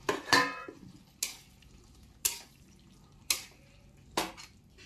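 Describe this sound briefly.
Metal spatula knocking and scraping against a kadai as boiled eggs are stirred into masala gravy.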